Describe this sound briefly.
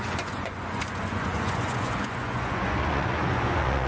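Prosciutto-wrapped pork loin sizzling over charcoal on a hibachi grill, with a few clicks of metal tongs on the wire grate as it is turned.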